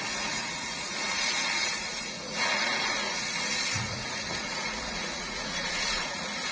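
Steady whirring, hissing noise of machinery or a power tool running, with no distinct strikes.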